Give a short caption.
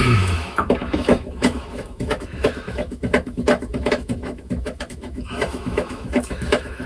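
Small irregular clicks and knocks from a screwdriver working the cable terminal screws of a Victron SmartSolar MPPT charge controller.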